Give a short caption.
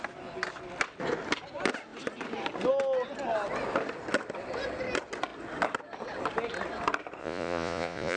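Skateboards on a concrete flatground: urethane wheels rolling, with repeated sharp clacks of tails popping and boards landing throughout.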